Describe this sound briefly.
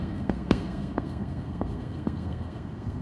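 Chalk scratching and tapping on a chalkboard as a word is written by hand.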